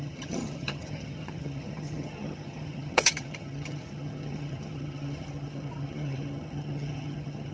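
Steady low background hum with a sharp double click about three seconds in and a few faint ticks.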